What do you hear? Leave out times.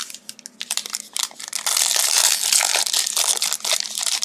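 Plastic wrapper of a Donruss basketball trading-card pack crinkling and tearing as it is opened by hand.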